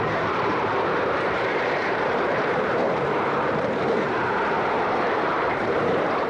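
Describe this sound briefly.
Skateboard wheels rolling on pavement: a steady rushing roar.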